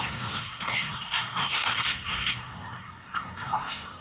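Soft rustling and clicking noises, with a louder rustling burst about two seconds in.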